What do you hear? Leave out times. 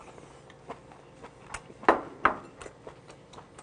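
Close-miked chewing and mouth sounds of a person eating boiled monkfish, irregular and wet, with scattered short clicks.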